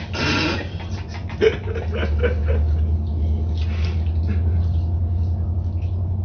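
Mealtime table sounds with a soft chuckle: a breathy burst near the start, a sharp click just under one and a half seconds in, then brief low giggling and small eating clicks over a steady low hum.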